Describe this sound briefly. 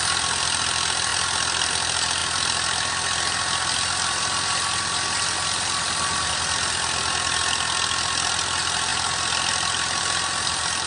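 Al Ghazi tractor's diesel engine running steadily under load, driving a wheat thresher, whose drum and fan add a loud whirring hiss and a thin steady hum over the engine.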